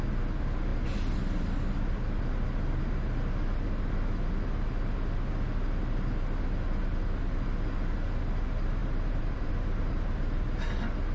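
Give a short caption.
City bus running, its engine and road noise heard from inside the bus as a steady low rumble.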